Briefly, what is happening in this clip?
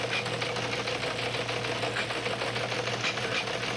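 Steady, unchanging machine-like clatter with a low hum underneath.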